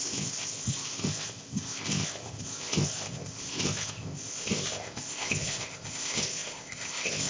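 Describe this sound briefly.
Vertical form-fill-seal packaging machine running, making chip bags.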